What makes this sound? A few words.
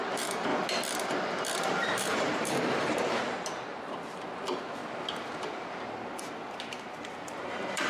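ratchet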